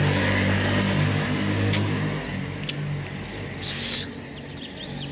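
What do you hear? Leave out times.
A car passing close by.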